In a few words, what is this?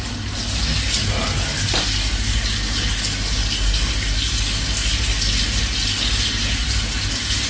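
faucet sprayer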